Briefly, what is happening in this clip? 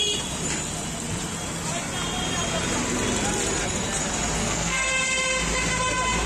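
Street traffic noise.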